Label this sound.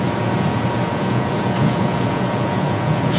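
room noise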